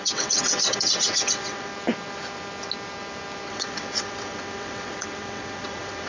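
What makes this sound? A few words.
pen on paper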